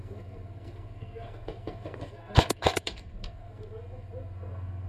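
A quick string of four or five sharp cracks about two and a half seconds in, typical of an airsoft rifle firing a few shots, over a steady low rumble.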